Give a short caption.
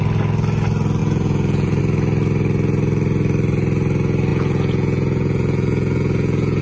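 Small engine-driven water pump running steadily at one constant speed, pumping water out of a fish pond.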